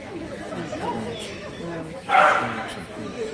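A dog barks once, loud and short, about two and a half seconds in, over people's low chatter.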